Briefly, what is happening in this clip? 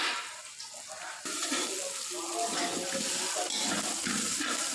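Chopped onion and garlic sizzling in hot oil in an aluminium kadai, stirred by a steel spatula that scrapes and clinks against the pan.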